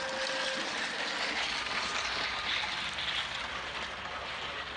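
Pieces of laminate flooring scraping and hissing as children slide on them down wet asphalt, a steady rough rasp with a few small clicks.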